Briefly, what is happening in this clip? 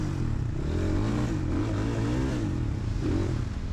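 Enduro dirt bike engine revving up and down in repeated throttle bursts as the bike is worked slowly over rocks and down into a creek.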